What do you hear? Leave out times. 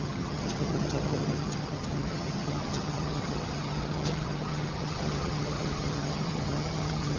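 A heavy diesel engine running steadily with a constant low hum over a dense noisy background.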